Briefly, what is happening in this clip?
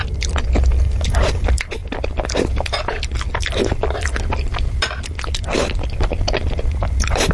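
A person eating soft, syrupy gulab jamun in creamy milk from a spoon: wet chewing, smacking and slurping mouth sounds, with irregular sharp clicks of a metal spoon against a glass bowl, over a steady low hum.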